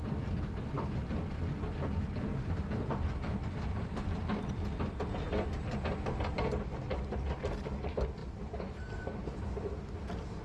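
Station escalator running with a steady low rumble and a rapid clatter of clicks from the moving steps near the top landing; the rumble drops off about two-thirds of the way through, after stepping off.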